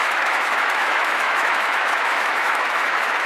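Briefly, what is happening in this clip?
A large congregation applauding, a dense, steady clapping that holds at an even level throughout.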